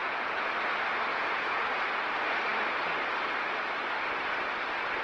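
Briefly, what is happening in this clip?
Applause from a large crowd: many hands clapping at once, making a steady, even wash of sound with no gaps.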